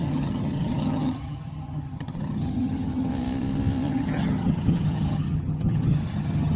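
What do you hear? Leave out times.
Two-stroke single-cylinder engine of a Honda CR125 motocross bike running hard across a field.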